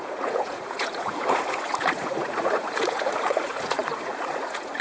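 Choppy lake water slapping and splashing against a moving kayak's hull, in a steady wash with irregular sharper splashes.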